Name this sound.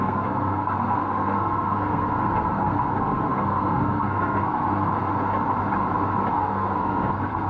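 room tone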